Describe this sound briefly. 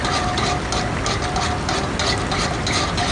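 Wire balloon whisk beating milk pudding in a pot, its wires scraping and clicking against the pot in a quick, steady stream of strokes. This is constant whisking to keep the thickening milk from forming lumps.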